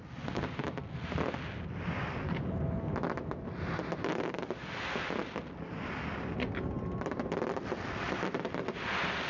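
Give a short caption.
Fireworks display: a dense, continuous barrage of bangs.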